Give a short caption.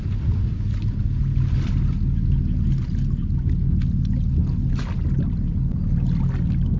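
Water sloshing and splashing as a person wades chest-deep through floating water hyacinth and pulls at the plants, with a few sharper splashes. A steady low hum runs underneath.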